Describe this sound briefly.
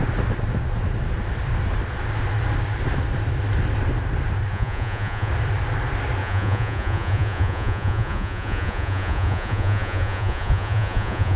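Wind buffeting the microphone of a bicycle-mounted onboard camera at riding speed: a steady low rumble with rushing air over it.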